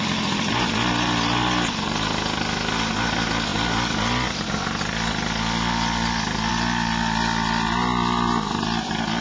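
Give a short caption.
Engine running steadily at a low, slightly wavering pitch.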